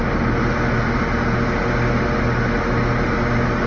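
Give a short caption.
Large diesel engines of a hydraulic mining excavator and a CAT 777D haul truck running steadily while the excavator loads the truck, a constant deep engine hum with no break.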